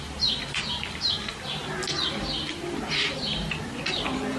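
A small bird chirping over and over, short high chirps that fall in pitch, about two a second. A few sharp clicks cut in, the loudest just under a second in.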